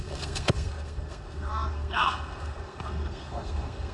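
A single sharp thud of a football being struck, about three-quarters of a second in.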